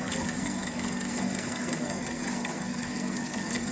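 A steady low mechanical hum of an engine or motor running at idle, holding two even low tones without change.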